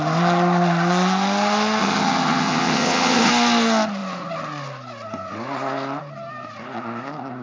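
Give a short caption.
Drift car engine revving up and falling off again and again as it is driven through slides, with tyres squealing and skidding.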